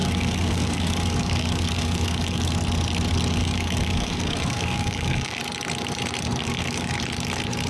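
Small battery-powered water pump of a Dometic Go hydration faucet running with a steady hum, while a thin stream of water pours from the jug's spout and splashes onto grass. The deeper part of the hum drops away a little past halfway.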